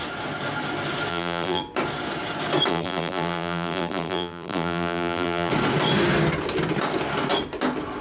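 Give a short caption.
Irregular metal clanks and knocks as a Gardner diesel engine is lowered onto its side on a hoist chain and hook, over a steady mechanical hum.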